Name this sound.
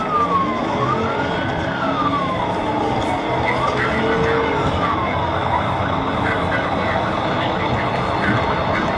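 police siren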